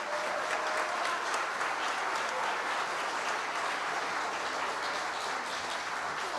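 Audience applauding, a dense steady clapping that dies down at the end.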